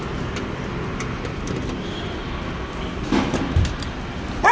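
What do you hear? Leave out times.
Steady street traffic noise.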